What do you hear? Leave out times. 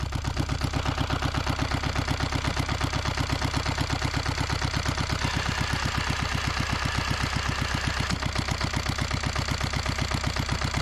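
Lombardini Tipo 520 single-cylinder marine engine running steadily, its firing beating evenly without change in speed, with a few faint clicks over it.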